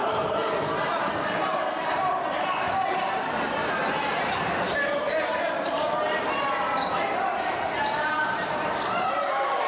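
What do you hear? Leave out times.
Live game sound from a youth basketball game in a large indoor hall: a basketball bouncing on the court, with players and spectators shouting and talking throughout.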